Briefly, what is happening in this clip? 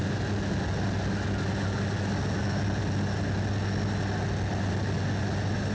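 Steady drone of a small propeller-driven jump plane's engine heard from inside the cabin in flight, with a deep steady hum under a noisy rush.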